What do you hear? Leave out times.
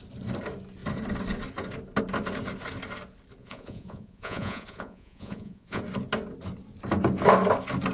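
Charcoal briquettes being moved and stacked by hand on a grill's charcoal grate: an irregular run of dry knocks and scrapes.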